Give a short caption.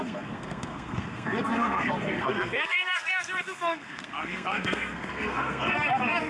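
Overlapping shouts and chatter of footballers calling to each other during play, with a couple of sharp knocks.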